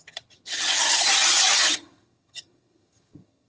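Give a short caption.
Metal stylus ticking in the notched rim of an Adall disc adding machine a few times.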